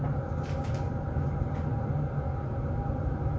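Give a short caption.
Heater vent blowing air: a steady low rumble with a faint, even hum.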